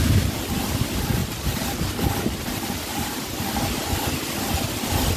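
Aluminum cylinder head being slid back and forth by hand on coarse 40-grit sandpaper glued to a granite slab: a continuous gritty scraping as the warped deck face is ground flat.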